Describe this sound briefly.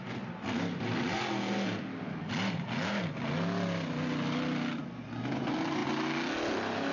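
Monster truck engine revved hard again and again, its pitch sweeping up and down as the truck spins doughnuts and throws tyre smoke.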